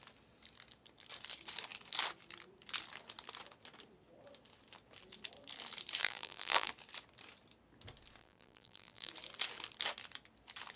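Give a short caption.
Plastic foil wrappers of 2022-23 Select basketball card packs being torn open and crinkled by hand, in a run of irregular short and longer bursts.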